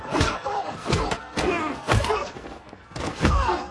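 Film fight-scene sound: a rapid run of punch and body-impact hits, about two a second, with grunts of effort. The heaviest hit comes about three and a half seconds in.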